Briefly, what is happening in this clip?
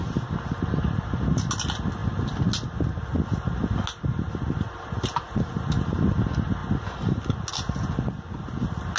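Close-miked eating of crab meat: wet chewing and lip-smacking, with many short, sharp clicks and smacks scattered through it over a constant low rumble.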